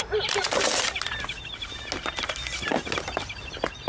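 A run of short, soft clicks and rustles, several close together in the first second and a few scattered later: handling sounds as Sam reaches into the fire engine's cab for his safety leaflets.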